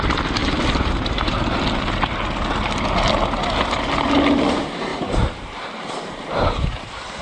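Mountain bike riding fast over loose scree: a dense rumble and rattle of tyres on rock, mixed with wind rushing over the microphone. About five seconds in it turns softer and patchier as the bike rolls onto snow.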